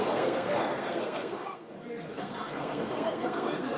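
Many voices of a crowd murmuring indistinctly, with a brief drop in level about halfway through.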